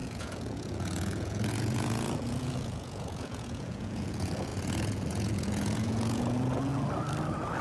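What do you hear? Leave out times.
Motorcycle engines running at highway speed under heavy wind noise on a helmet-mounted camera. The engine pitch rises and falls as the throttle is worked through a long wheelie.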